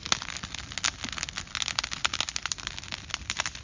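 Wood bonfire crackling, with rapid, irregular sharp pops and snaps.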